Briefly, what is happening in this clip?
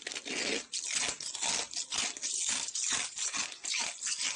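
Hard ice being bitten and chewed, a dense run of sharp, crackling crunches.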